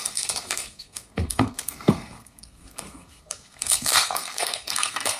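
Foil Pokémon booster pack wrappers crinkling as they are handled, in scattered rustles. There is a short pause in the middle, and the loudest crinkling comes about four seconds in.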